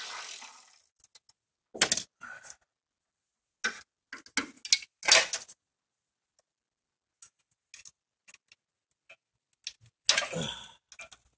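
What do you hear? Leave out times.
Scattered metallic clinks, knocks and rattles of hand tools and metal car parts being handled during under-hood work.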